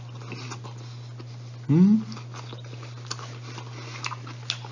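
A man chewing a bite of pizza crust, with scattered small wet clicks and crunches. About two seconds in comes a short, louder vocal sound that rises in pitch. A steady low hum runs underneath.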